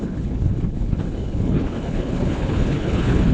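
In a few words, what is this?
wind noise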